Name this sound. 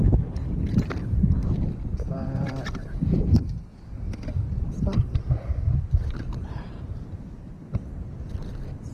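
wind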